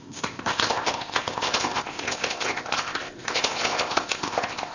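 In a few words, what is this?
plastic bag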